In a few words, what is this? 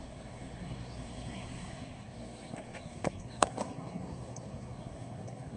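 bird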